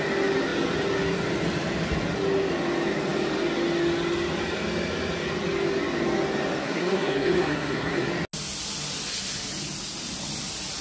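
Upright vacuum cleaner running steadily, a motor hum with a held whine. About two-thirds of the way through it cuts off abruptly, and a steady, hissier noise follows.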